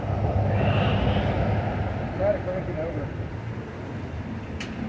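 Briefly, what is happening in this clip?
Road traffic.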